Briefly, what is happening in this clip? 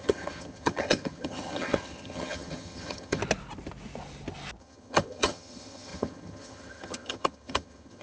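Plastic trim clips clicking and snapping as the BMW Z4 E89's gear-shift boot surround is pried up out of the centre console with a plastic trim tool. The clicks are sharp and separate.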